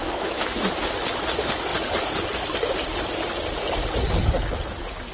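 A seabird bathing in a shallow pool, beating its wings in the water: continuous splashing, with scattered sharper splashes and drips.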